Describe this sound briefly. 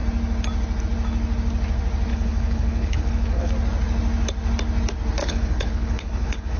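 A steel rock pick striking and chipping hard lava rock, a series of sharp metallic taps in bunches with short pauses between them. A steady low hum runs underneath.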